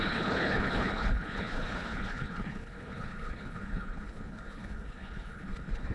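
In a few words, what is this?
wind noise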